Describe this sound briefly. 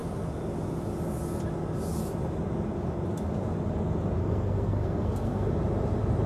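Heavy truck's diesel engine running steadily under way, with tyre and road noise, heard from inside the cab.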